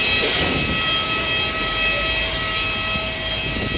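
Jet airliner running on the ground: a steady rushing noise with a high whine made of several steady tones.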